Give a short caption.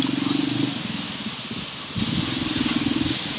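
A low, rapidly pulsing engine rumble, like a small motor running nearby.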